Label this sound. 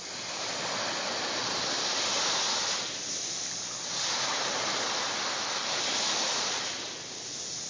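waves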